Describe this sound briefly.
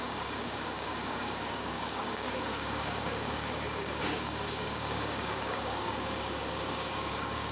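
Steady hiss of steam from Bulleid West Country class steam locomotive 34027 Taw Valley, with a low, even hum underneath and no exhaust beat.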